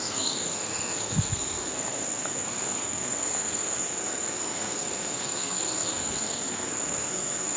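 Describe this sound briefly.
Crickets and other insects keeping up a steady high-pitched trill.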